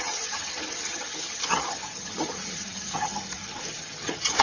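Stuffed okra sizzling in a little oil in an aluminium pot, dry-frying with no water added, while a metal spatula stirs it and now and then scrapes against the pot.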